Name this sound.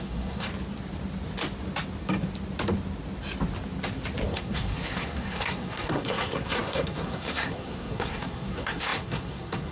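clicks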